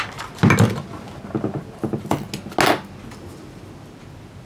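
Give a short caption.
Small clicks, taps and rustles of grey card strips and a hot glue gun being handled on a cutting mat, with a few louder knocks.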